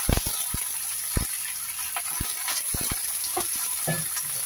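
Hot oil in a wok sizzling as wet sawi (mustard greens) are tipped in: a steady hiss with scattered sharp pops and crackles.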